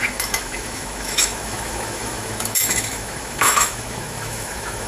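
A utensil clinking a few times against a stainless steel cooking pot, the loudest clink about three and a half seconds in, over a faint steady sizzle of meat, onion and tomato paste frying.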